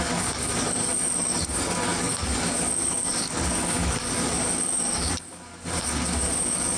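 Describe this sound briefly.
Smith & Mills metal shaper running.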